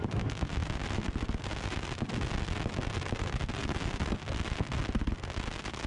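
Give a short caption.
Consumer fireworks going off in rapid succession: a steady stream of sharp bangs and crackles over a hiss of fountains.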